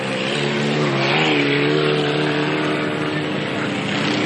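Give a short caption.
Engines of racing saloon cars revving hard on a dirt autocross track, with pitch rising and falling and loudness swelling as cars pass.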